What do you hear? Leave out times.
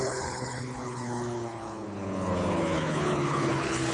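MotoGP prototype race motorcycles running hard past the track edge, their engines revving up and down through the gears.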